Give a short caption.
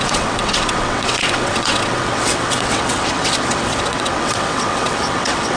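Small plastic spoon scraping and tapping against a plastic kit tray while mixing powdered candy mix into a crumbly dough: a string of light clicks and scrapes.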